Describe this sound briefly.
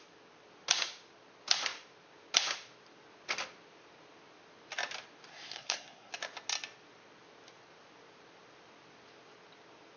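Manual typewriter typing: the typebars strike the paper as sharp, separate clacks in an irregular rhythm, some in quick runs and some with pauses between.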